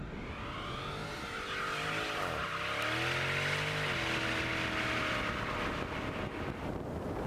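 2018 Dodge Challenger Scat Pack's 392 HEMI V8 held at high revs in a line-lock burnout, front brakes locked while the rear tyres spin and squeal in smoke. The engine note dips and climbs back about two and a half seconds in.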